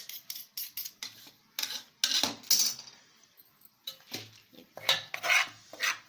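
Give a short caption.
Steel spoon scraping and clinking against a metal cooking pot in many short, irregular strokes, as fried onions are scooped out and pressed to drain off the oil.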